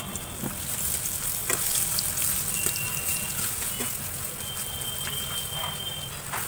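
Urad dal bhalla fritters deep-frying in hot oil in a pan: a steady sizzle with scattered pops.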